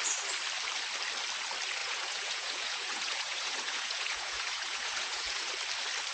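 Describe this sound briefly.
Rainforest stream and cascade water running steadily, an even rushing hiss, with a few short high chirps over it.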